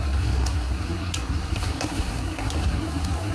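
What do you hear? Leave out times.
Car engine running steadily with the hood open, a low even hum with a few faint scattered ticks.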